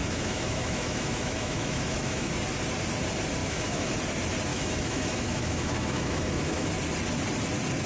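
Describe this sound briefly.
Steady rushing noise of a large waterfall.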